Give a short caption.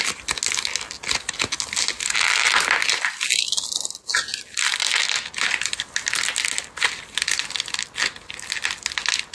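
Soft, crumbly clay squeezed and pulled apart by hand, its dried glossy outer skin cracking and the clay tearing in dense, irregular crackles.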